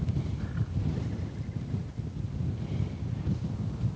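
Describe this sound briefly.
Wind buffeting the microphone in open grassland: a gusting low rumble that rises and falls.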